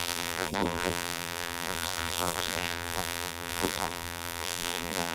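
A woman crying softly: short sniffles and breathy sobs that come and go, over a low steady hum.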